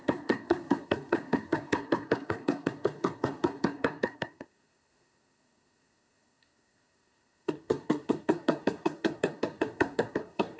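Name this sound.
sewing machine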